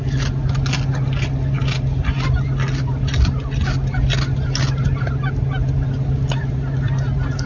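Alpaca chewing leafy greens: irregular crisp crunching clicks, several a second, over a steady low hum.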